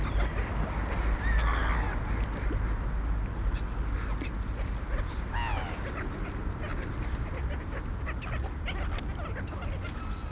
Most Groszowy w Opolu, Opole, Polska - (44) Ducks quacking near the Groszowy Bridge
Ducks quacking near the Groszowy Bridge.
binaural recording with Soundman OKM + Zoom H2n
sound posted by Katarzyna Trzeciak
województwo opolskie, Polska, 13 November 2016